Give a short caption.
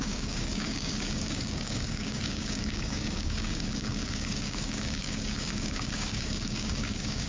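Trout sizzling in hot vegetable oil in a nonstick frying pan over a propane camp stove: a steady frying hiss.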